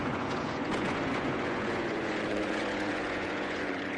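Single-engine propeller plane droning overhead, its pitch sinking slightly as it passes, over a broad rushing noise with a few sharp cracks.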